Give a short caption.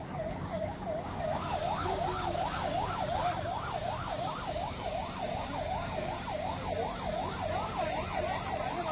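Emergency vehicle siren sounding a fast, steady warble.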